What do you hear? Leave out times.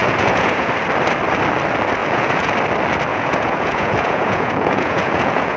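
Wind rushing over the microphone of a moving motorcycle, a steady noise with no clear engine note.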